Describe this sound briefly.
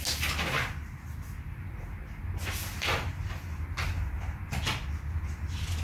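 Cardboard jigsaw puzzle pieces being picked up, slid and set down on a wooden floor: a handful of short scrapes and taps.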